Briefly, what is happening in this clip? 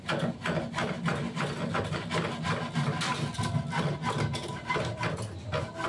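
Hand saw cutting, with a steady run of rapid back-and-forth strokes, and wind rumbling on the microphone.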